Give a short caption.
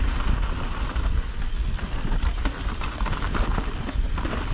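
Mountain bike descending rocky dirt singletrack: tyres rolling over gravel and rock, with the bike rattling.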